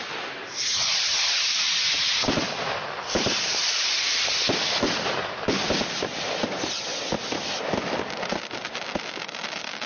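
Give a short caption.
Weco Star Searcher firework rockets going off one after another: long hissing rushes as they fly, and sharp bangs and crackling as they burst.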